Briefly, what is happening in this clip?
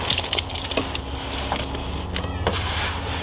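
Hands and a plastic squeegee rubbing and scraping over a wet vinyl decal and its transfer tape on a trailer's side.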